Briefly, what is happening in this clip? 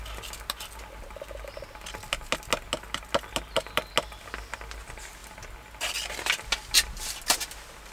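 A small seasoning packet being handled and shaken, as dried flakes are tipped from it into a pot of noodles. It makes light, quick crinkles and ticks in two runs.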